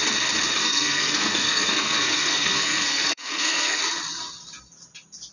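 Electric countertop blender running at full speed, grinding a wet spice paste of tomato, shallots, garlic, candlenuts and chilies with water. The blender cuts out for an instant about three seconds in, starts again, then winds down and stops about a second later.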